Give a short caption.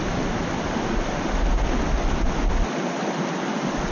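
Shallow, rocky mountain creek flowing, a steady rush of water, with wind buffeting the microphone in uneven gusts.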